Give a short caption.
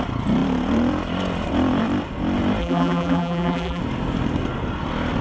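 KTM dirt bike engine running on a dirt trail ride, its pitch rising and falling as the throttle opens and closes.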